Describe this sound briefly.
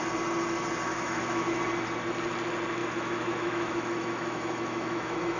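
Milling machine spindle running steadily while a twist drill bores down through stacked aluminium plates, a steady machine hum with a fixed higher tone over it.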